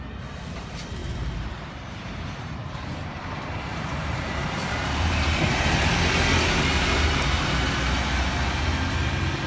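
Volvo double-decker bus driving past at close range, its engine rumble and tyre noise growing louder as it draws level and moves off, loudest from about halfway through.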